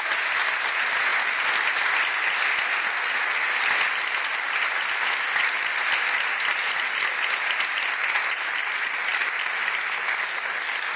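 Audience applauding: many hands clapping, held steady for the whole stretch.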